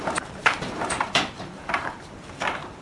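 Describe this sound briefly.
Steel claw hammer driving a nail into pallet wood.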